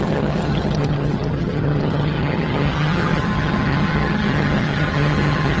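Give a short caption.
Dirt-track stinger race car's engine running hard under racing load, heard loud from inside the cabin.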